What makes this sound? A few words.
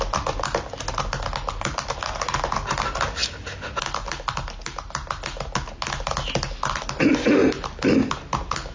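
keyboard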